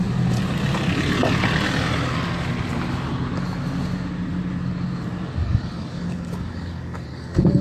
Via Montegrappa, Levice CN, Italia - Baia Blanca Reloaded
Audio recording inside former Bay Blanca nightclub now disused: late afternoon, winter, fog, light rain. Walking inside, staying for a while, walking back out, on the main road.